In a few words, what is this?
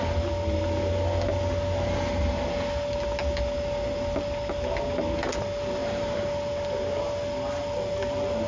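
kitten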